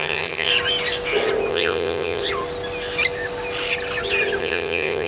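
Several birds chirping and calling over one another in many short, varied notes, with a steady low hum underneath.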